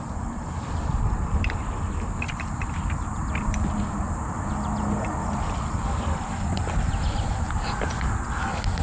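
Outdoor riverside ambience: a steady high insect drone over a low rumble, with scattered light clicks and knocks.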